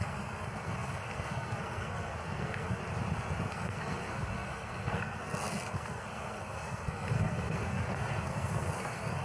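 Wind rumbling on a bicycle-mounted camera's built-in microphone while riding, a steady low buffeting with a faint hiss above it and a few small clicks.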